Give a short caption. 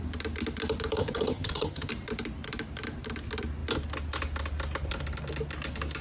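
Long acrylic fingernails tapping quickly on a wet car side mirror, its glass and painted housing, in rapid sharp clicks like typing. A low steady hum runs underneath.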